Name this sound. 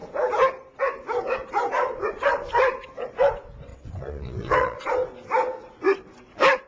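dog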